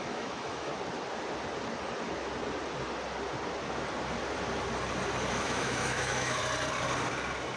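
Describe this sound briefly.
A motor vehicle's engine running over a steady background hiss.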